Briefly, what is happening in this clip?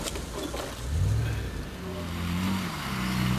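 Off-road 4x4 engines revving under load as the vehicles crawl and climb over rough ground, the pitch rising and falling repeatedly.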